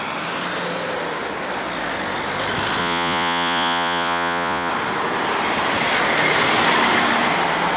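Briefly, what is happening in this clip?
Road traffic on a city street.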